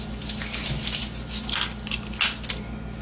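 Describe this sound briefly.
Crisp fried papdi wafers being broken and crushed by hand and dropped onto the chaat, in several irregular crackling spells over a low steady hum.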